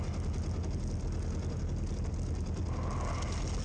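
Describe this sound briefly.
Small outboard motor running steadily at low trolling speed, a loud low drone close to the microphone.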